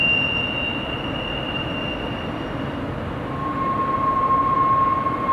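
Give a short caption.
Long double-stack container train rolling along curving track, its cars rumbling steadily while wheels squeal.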